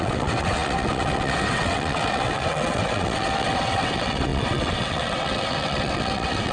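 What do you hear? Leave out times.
Shantui crawler bulldozer running under load, its steel tracks clattering with steady whining tones over the engine noise.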